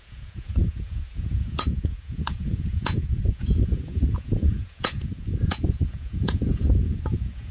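A series of about six sharp knocks, unevenly spaced, over a low, uneven rumble, typical of a knife or cleaver chopping on a block.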